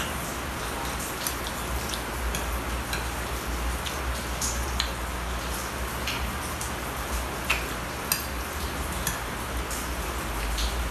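Steady rain hiss, with scattered short sharp clicks and taps from a spoon on a glass plate and from chewing close to the microphone.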